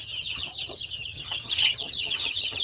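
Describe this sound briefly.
A flock of chicks peeping continuously in a dense high chorus, with hens clucking now and then underneath and a few louder calls standing out.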